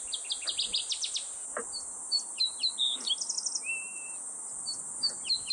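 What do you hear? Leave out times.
Small birds chirping in repeated quick runs of short high notes.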